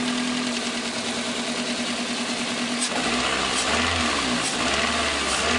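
Toyota 1ZZ-FE 1.8-litre four-cylinder engine idling with a rod knock from worn connecting rod bearings. About three seconds in, a deeper low rumble joins, along with a few sharp clicks.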